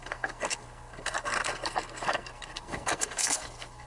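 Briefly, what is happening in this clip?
Scattered small clicks, taps and rustles of hands handling tools and small parts on a workbench.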